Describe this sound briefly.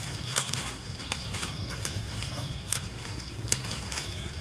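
Insects chirping steadily in two high, pulsing trills, one of them coming and going in runs.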